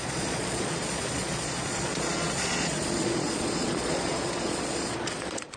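Steady hiss of background noise, with a few sharp clicks about five seconds in, after which the hiss suddenly drops away.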